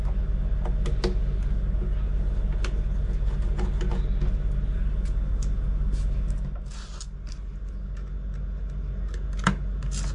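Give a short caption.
Scattered small metallic clicks and taps of a precision screwdriver and tiny screws as a 2015 MacBook Pro's bottom case is unscrewed, over a steady low hum.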